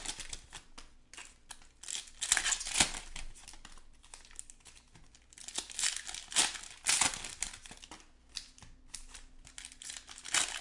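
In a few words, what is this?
card pack wrapper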